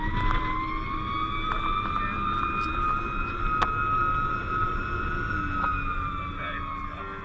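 Fire engine siren heard from inside the cab over the truck's engine rumble. It winds up quickly to a high steady wail, holds for several seconds, then slides down in pitch and fades near the end.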